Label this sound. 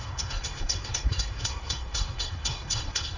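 crossing bell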